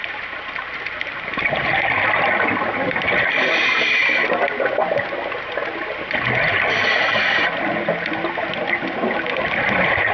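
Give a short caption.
Scuba diver breathing through a regulator underwater, heard through the camera housing.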